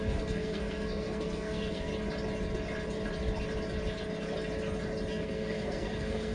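A small electric pump on the boat humming steadily at a constant pitch, with water running through it.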